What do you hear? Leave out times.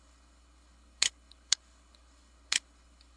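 Computer mouse button clicking: a handful of short sharp clicks, some in quick pairs like double-clicks, over a low steady hum.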